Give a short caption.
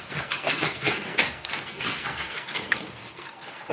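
A Saint Bernard eating raw meat out of a metal bowl, chewing noisily with an irregular run of wet clicks and crunches.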